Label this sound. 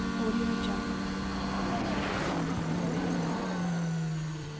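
race car engine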